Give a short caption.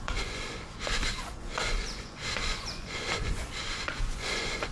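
A climber's breathing while scaling a steel roller coaster track, with irregular sharp clicks and knocks of hands and shoes on the metal, over a low rumble of wind on the microphone.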